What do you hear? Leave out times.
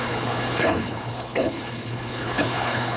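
A freshly resurfaced brake rotor disc being fitted onto a wheel hub.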